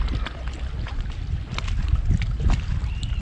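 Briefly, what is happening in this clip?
Low wind rumble on the microphone and water against an inflatable float tube, with scattered small clicks and knocks from fishing tackle being handled.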